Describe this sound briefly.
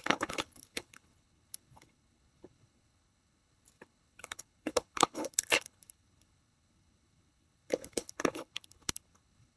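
Lipstick tubes being handled one after another.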